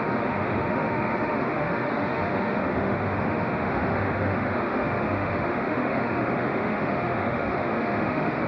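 InterCity 125 (HST) diesel power car pulling a train out along the platform, a steady engine rumble with a low hum that neither rises nor falls.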